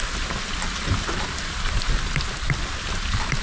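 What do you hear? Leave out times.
Steady rain.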